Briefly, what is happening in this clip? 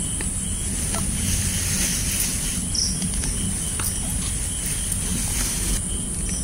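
Insects in the undergrowth: a steady high-pitched drone with a quieter repeating chirp. It is broken by a few short rustles and clicks from the plants and plastic bag as mushrooms are picked.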